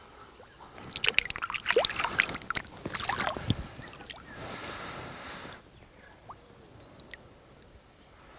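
Water splashing and sloshing in shallow lake water as a released carp kicks free of the angler's hands and swims off, a burst of irregular splashes lasting about three seconds, then a softer wash of water fading to quiet.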